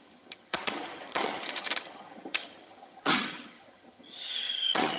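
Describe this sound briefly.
Consumer firework cakes firing.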